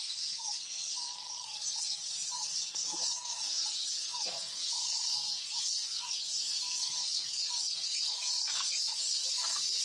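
Birds calling: a dense, high chattering chorus with short calls repeating about once or twice a second beneath it.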